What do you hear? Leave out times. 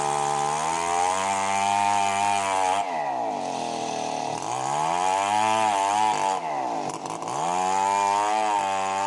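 Stihl 070 two-stroke chainsaw ripping a log lengthwise, held at high revs under load.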